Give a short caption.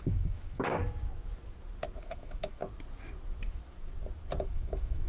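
A screwdriver and metal parts clicking and knocking against the chainsaw's housing as screws are worked loose, in scattered sharp taps.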